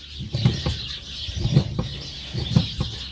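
Brake pedal of a Renault Grand Scénic being pumped by foot with the engine off, giving short thumps and knocks in pairs about once a second. The pumping pushes the brake caliper pistons back out against newly fitted pads and discs.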